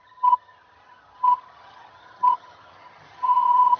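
Greenwich Time Signal pips marking the hour of noon: three short pips a second apart, then a longer final pip near the end, over a faint background hiss.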